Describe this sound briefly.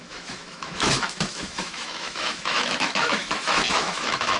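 Knocks, scraping and rustling of goods and packaging being handled during unpacking.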